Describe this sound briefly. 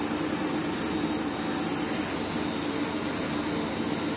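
EDW-15 bead mill with its two pumps running steadily on a test run, a constant machine noise with a thin high whine over it.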